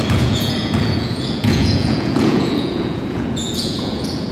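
Basketball dribbled on a gym floor, irregular echoing bounces, with short high sneaker squeaks from players running.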